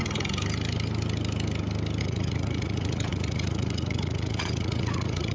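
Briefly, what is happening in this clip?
Engine idling steadily with a fast, even chugging pulse.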